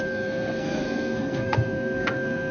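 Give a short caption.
Embraer E-Jet cockpit avionics running on battery power during the built-in test: a steady electrical hum with two steady whining tones, one mid and one high.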